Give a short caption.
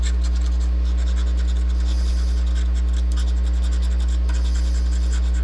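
A coin scratching the coating off a scratch-off lottery ticket, over a steady low hum.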